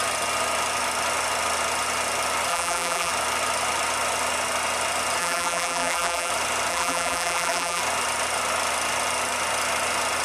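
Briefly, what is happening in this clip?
Steady mechanical running noise of a 16mm film projector during transfer: an even hiss with a constant hum and a few fixed tones, unchanging throughout.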